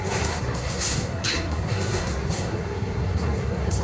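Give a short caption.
Steady low rumble of background noise, with a few faint light clicks scattered through it.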